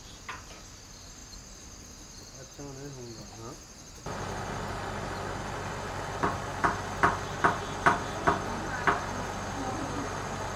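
Silversmith's torch flame hissing steadily as it heats a bundle of fine silver wires, coming in suddenly about three and a half seconds in after a quiet stretch. Around the middle comes a run of about nine sharp clicks, two or three a second.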